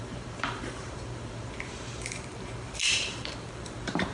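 King crab leg shell being cut and cracked open to get at the meat: a few separate sharp snaps, the loudest about three seconds in.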